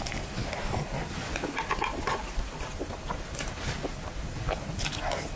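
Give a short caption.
Eating sounds: a metal spoon clicking and scraping against a clear plastic box of soft cream cake, with soft mouth and chewing sounds.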